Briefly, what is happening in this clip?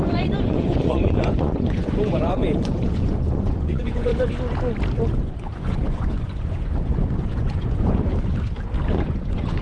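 Wind buffeting the microphone in a steady low rumble, with water sloshing and splashing as feet wade through shallow seawater.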